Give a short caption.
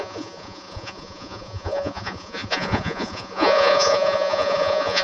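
Manual metal lathe running and boring the centre bore of an aluminum pulley blank, a steady machine whine with a few constant tones.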